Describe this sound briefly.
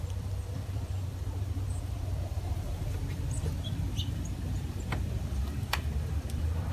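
Outdoor ambience with scattered short, high bird chirps over a steady low rumble.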